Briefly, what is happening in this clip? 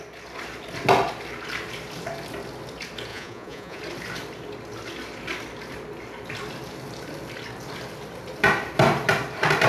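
Dishes being washed at a kitchen sink: irregular clatter of plates and utensils against the sink and each other, with splashing and running water from the tap.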